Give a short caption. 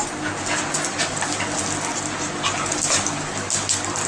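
Two dogs play-fighting over a toy.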